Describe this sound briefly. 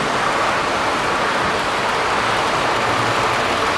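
Model locomotive hauling a ten-coach train along the layout track: a steady, even whirring rumble of the wheels on the rails and the loco's motor.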